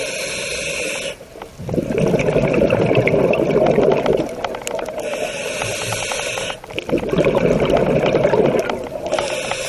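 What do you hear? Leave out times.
Scuba diver breathing through a regulator underwater: a short hissing inhale.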